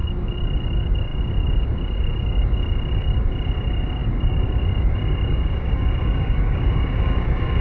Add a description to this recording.
different angle, almost binaural, trains passing, (Sony PCM D50, Primo EM172)